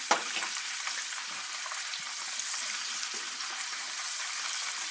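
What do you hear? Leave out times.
Breaded chicken pieces deep-frying in a saucepan of hot oil: a steady sizzling crackle.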